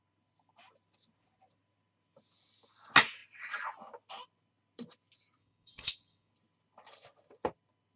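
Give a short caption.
Plastic wrap being torn and crinkled off a sealed Panini Prizm trading card box as the box is opened.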